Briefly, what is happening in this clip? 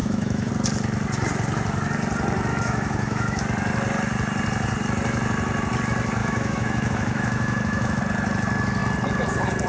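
ATV engine running steadily as the four-wheeler is driven through shallow creek water.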